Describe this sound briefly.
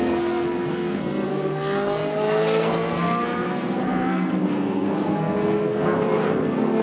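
Lola T70 Mk3 coupé's Chevrolet V8 race engine accelerating through the gears and downshifting, its pitch repeatedly rising and dropping as the car passes on track.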